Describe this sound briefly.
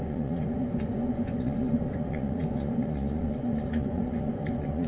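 A cat eating wet pâté cat food from a hand-held bowl: many small wet licking and chewing clicks, scattered and irregular. Under them runs a steady low hum.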